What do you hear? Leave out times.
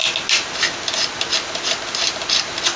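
Sharp clicks and light taps as the filter wheel and imager housings are handled and fitted together by hand.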